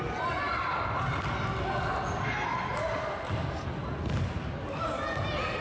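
Futsal ball being kicked and bouncing on a wooden sports-hall floor, a handful of sharp knocks with echo from the large hall, among voices calling out.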